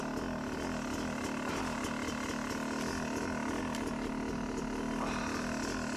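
Yamaha YZ250 two-stroke dirt bike engine running steadily, holding an even pitch without revving up or down.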